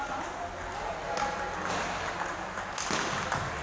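Table tennis ball clicking off paddles and the table during a rally, several sharp clicks with the loudest about three seconds in, ringing in a large hall over a murmur of voices.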